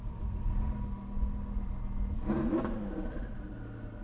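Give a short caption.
Twin-turbocharged Audi R8 V10 engine running at low speed.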